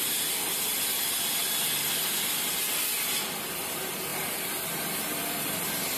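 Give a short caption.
Vertical band saw running and cutting through a heavy workpiece fed across its table by hand.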